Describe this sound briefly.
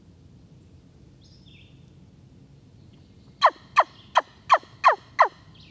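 Turkey call worked at the lips by a hunter calling a tom, giving two runs of yelps.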